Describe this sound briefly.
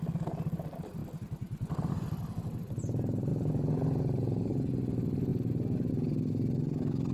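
A motor vehicle's engine running steadily under way.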